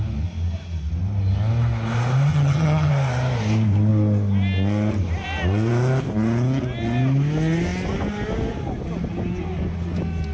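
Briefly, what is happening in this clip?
Rally car engine revving hard, its pitch rising and falling over and over.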